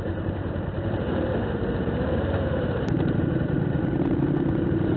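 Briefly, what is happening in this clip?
Motorcycle engine under way.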